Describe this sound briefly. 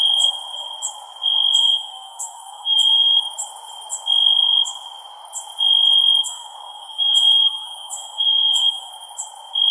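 Crickets chirping.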